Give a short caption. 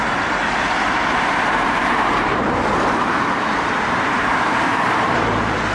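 Road traffic noise: motor vehicles running along a road.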